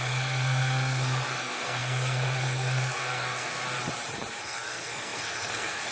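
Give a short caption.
Porter-Cable angle grinder with a flap disc grinding rust off the edges of steel angle iron, cleaning it to bare metal for welding.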